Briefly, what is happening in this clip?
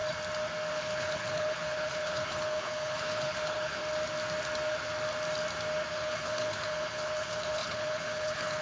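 HO-scale model train rolling along the track: fast, regular clicking of wheels over the rails with a steady high whine from the running train.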